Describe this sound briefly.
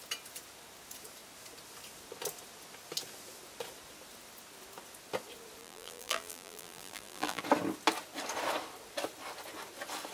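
Wet sawdust pulp being scooped and scraped out of a plastic tub into the square steel chamber of a home-made briquette press: scattered clicks and knocks of the tub and tool.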